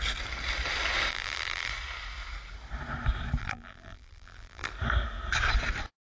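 Skis sliding and scraping over snow, with wind rumbling on an action camera's microphone and a few sharp clicks and knocks. The sound cuts off to silence about five and a half seconds in.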